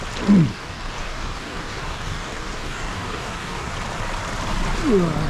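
Steady rush of rain-fed running water from a stream and waterfalls. Two short falling voice exclamations cut in, about half a second in and again near the end.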